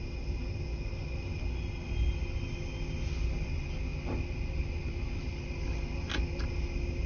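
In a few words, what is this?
room tone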